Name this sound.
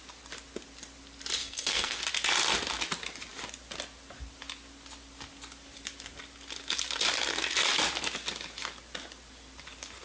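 card pack wrapper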